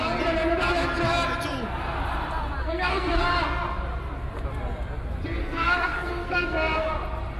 行政院, Taiwan - occupied the Executive Yuan
Student activism, Walking through the site in protest, People and students occupied the Executive Yuan